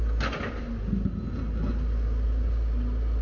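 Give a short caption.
Hyundai R170W wheel excavator's diesel engine running steadily under hydraulic load, its note rising briefly now and then.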